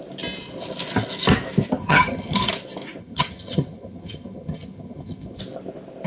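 Kitchen cleaver and chopped lettuce handled on a wooden cutting board: a string of sharp knocks and taps, the two loudest about a second and a half and one and a half seconds in, then lighter scattered taps.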